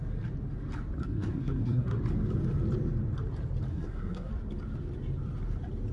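Giant panda chewing a bamboo shoot, with irregular crisp crunching clicks over a steady low background rumble.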